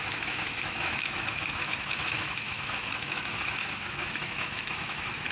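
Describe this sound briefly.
WeBest optical colour sorter sorting black peppercorns: a dense crackling hiss of grains streaming through the machine and its compressed-air ejectors puffing out rejects.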